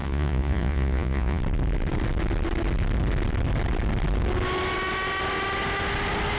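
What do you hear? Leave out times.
Onboard sound of a sport motorcycle lapping a race circuit at speed: the engine note climbs and drops through the gears under heavy wind noise on the microphone.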